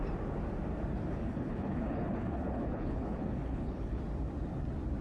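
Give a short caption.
Twin-engine jet airliner climbing out after take-off, its engines at take-off thrust giving a loud, steady rushing noise.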